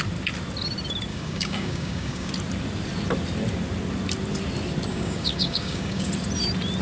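A steady low rumble, with a few sharp clicks and several short high chirps over it.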